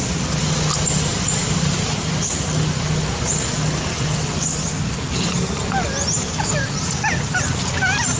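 Infant macaque squeaking in short high rising-and-falling glides, several times in the last few seconds. Under it runs a steady low hum and short rising chirps that repeat about once a second.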